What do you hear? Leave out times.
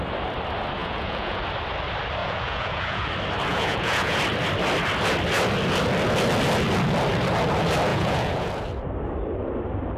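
Eurofighter Typhoon fighter jets taking off, their twin turbofan engines running at full thrust in a loud, continuous rush.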